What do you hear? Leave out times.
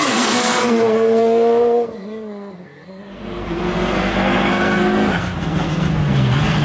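Rally cars coming through a tarmac stage at speed, engines revving hard and rising and falling in pitch through gear changes and braking, with brief tyre squeal.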